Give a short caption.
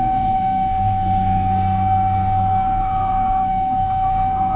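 Fire engine siren sounding a steady, unbroken tone while the truck runs to a call. Over it, a lower drone and a rapid higher pulsing come and go several times.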